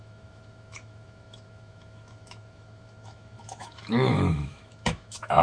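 A person drinking from a tumbler: a few faint mouth clicks while sipping, then a short voiced 'mmm' about four seconds in, a sharp click, and a breathy voiced 'ahh' near the end after the swallow.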